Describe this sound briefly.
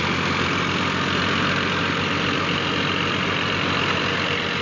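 A tractor's diesel engine running steadily, driving a wheat thresher through a PTO shaft, with the thresher's drum and fan making a higher whine that wavers in pitch above the engine's fast low beat.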